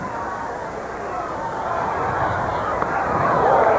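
Ballpark crowd noise, a murmur of many voices that swells steadily louder through the second half.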